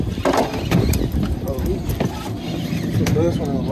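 Scattered sharp knocks and clicks, the loudest about half a second in, with a brief bit of voice a little after three seconds.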